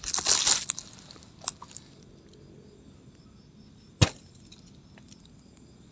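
Nylon sleeping bag rustling and crinkling as someone shifts inside it, then about four seconds in a single sharp knock, the loudest sound.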